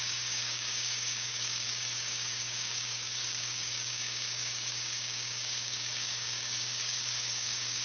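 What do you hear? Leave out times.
Spicy marinated pork slices sizzling steadily in a hot frying pan with onion, garlic and carrots.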